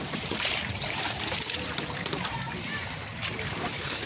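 Swimmers splashing in the sea, with a louder burst of splashing about half a second in, under voices in the background.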